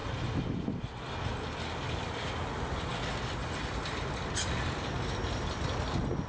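Diesel shunting locomotives running slowly into a station platform with coaches in tow, engines running steadily. A single sharp click comes about four and a half seconds in.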